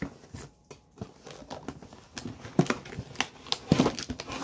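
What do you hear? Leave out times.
Irregular knocks, taps and rustles of a packaged metal collector's tin being handled and set down on a wooden desk.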